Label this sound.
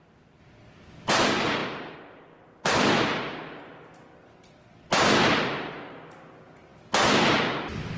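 gunshot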